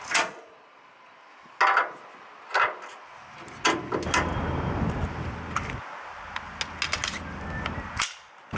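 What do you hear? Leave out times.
Scattered clicks and knocks.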